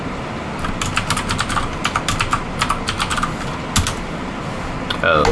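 Typing on a computer keyboard: a quick run of keystrokes lasting about three seconds, followed near the end by a brief bit of a man's voice.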